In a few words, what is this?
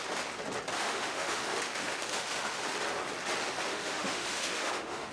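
bag rustling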